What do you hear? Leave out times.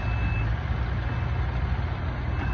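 Heavy diesel construction machinery running steadily.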